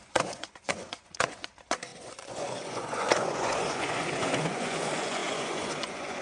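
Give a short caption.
Skateboard on stone paving.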